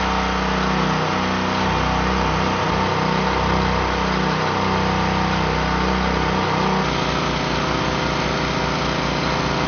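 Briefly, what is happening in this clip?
Small Predator single-cylinder gas engines running steadily with no oil in the crankcase, during a run-to-failure test. The engine note shifts abruptly several times.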